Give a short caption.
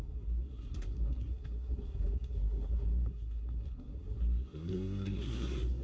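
Off-road competition car's engine heard from inside the stripped cabin, loud and revving up and down as it is driven over rough ground, with knocks and rattles from the body.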